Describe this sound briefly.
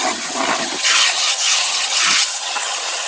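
Kärcher K2.900 Silent pressure washer running: the motor and pump hum steadily under the hiss of the water jet striking a utility sink.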